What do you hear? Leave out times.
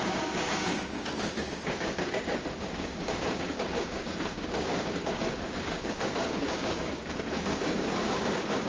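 Diesel freight locomotive horns sounding.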